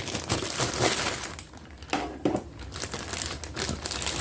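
Irregular crinkling and rustling handling noise, with a scatter of sharp clicks, densest a little after two seconds in.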